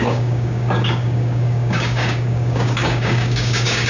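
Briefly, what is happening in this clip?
A refrigerator door is opened and a plastic food container is handled and set onto a shelf: a series of scattered light knocks and clunks over a steady low hum.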